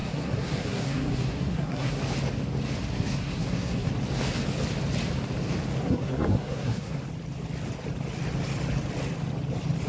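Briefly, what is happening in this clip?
Wind buffeting the microphone over rushing water and a steady low boat-engine hum.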